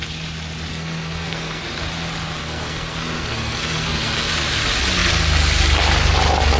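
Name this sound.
vehicle engine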